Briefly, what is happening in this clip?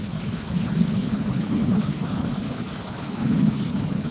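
A lashup of several Grand Trunk diesel-electric road locomotives hauling a long freight train, their engines making a steady low rumble as the train approaches.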